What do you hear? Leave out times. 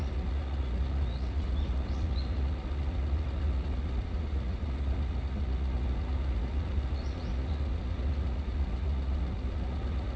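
Classic car's engine revving hard as it climbs the hill toward the microphone.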